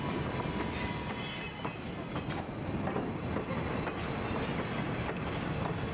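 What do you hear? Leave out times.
Diesel-hauled train rolling slowly past on a curve.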